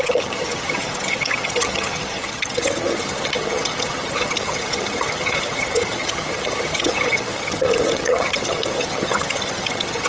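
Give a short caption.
Underwater water noise picked up by a submerged camera, with many scattered sharp clicks and crackles and occasional short low pulses.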